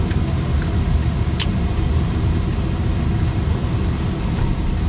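Steady low rumble of a running car, heard from inside its cabin, with a few small clicks from chewing and handling food; the sharpest click comes about one and a half seconds in.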